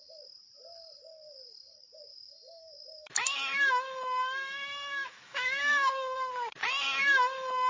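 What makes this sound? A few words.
cat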